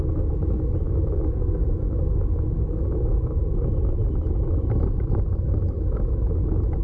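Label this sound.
wind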